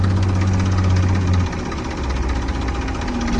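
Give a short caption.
Diesel engine of a red farm tractor running steadily as it is driven, with a knocking diesel clatter.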